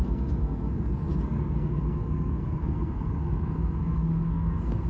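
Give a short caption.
Steady low rumble inside the cabin of a Boeing 737-800, with a steady hum through it.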